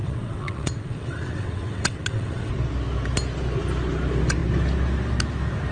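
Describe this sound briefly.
Scattered sharp metallic clicks and clinks of a polished chrome Zippo lighter being handled, its lid closing and hinge clicking. Under them runs a steady rumble of road traffic.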